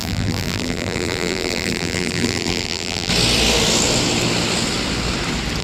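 A vehicle's engine running, its sound swelling over a few seconds and easing off again, over a steady low hum.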